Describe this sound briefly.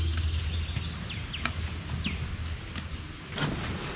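Footsteps and the tips of forearm crutches tapping along a sandy trail.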